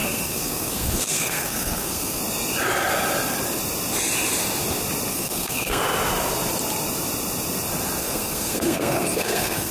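A man catching his breath during a rest from sawing, with breaths and sniffs every couple of seconds over a steady background hiss. A sharp click comes about five seconds in, and a quick run of clicks and knocks near the end as gear is handled.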